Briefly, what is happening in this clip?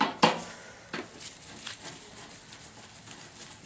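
Mounting screws and hand tools clicking and clinking against the sheet-metal blower housing and motor mount as the blower motor's mounting screws are taken out.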